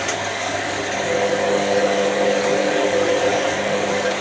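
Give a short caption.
Hotpoint HV5L125 washing machine running, with a steady hum and water noise.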